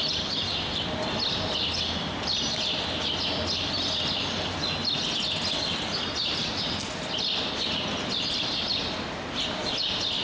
birds in courtyard during rain
birds, courtyard, rain, rome, italy